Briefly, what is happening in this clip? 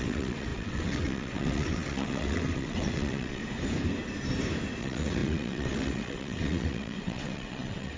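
Loaded two-deck car-carrier freight wagons rolling past, their wheels rumbling and clattering on the track with a faint high wheel squeal.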